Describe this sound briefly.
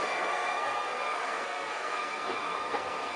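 Handheld electric blower running into the intake of a homemade turbojet to spin it up for a start.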